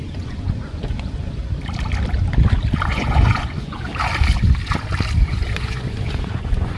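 Wading and splashing in shallow paddy water while a wet cast net is gathered, with a steady rumble of wind on the microphone. A busier stretch of splashing and rustling comes from about two to five seconds in.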